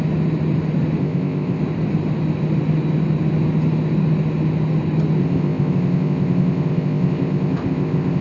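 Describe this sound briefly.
Jet airliner's wing-mounted turbofan engines running at taxi power, heard inside the cabin as the plane taxis toward takeoff: a steady rumble with a constant low hum.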